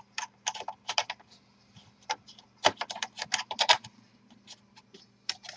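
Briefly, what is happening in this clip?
Irregular plastic clicks, scrapes and snaps as a plastic opening tool is worked along the seam of a Toshiba Satellite C850 laptop's bottom case, prying its clips loose.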